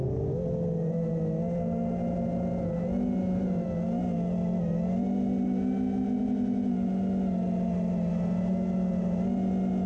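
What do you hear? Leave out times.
Brushless motors and propellers of an FPV quadcopter whining in flight, the pitch rising and falling with the throttle.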